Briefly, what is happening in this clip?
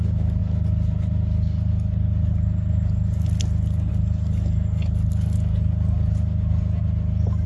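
A steady low hum throughout, with faint scattered clicks and smacks of young macaques biting and chewing a ripe mango.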